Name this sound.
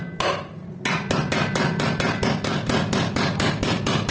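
hammer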